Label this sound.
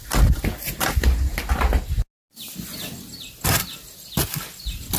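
impacts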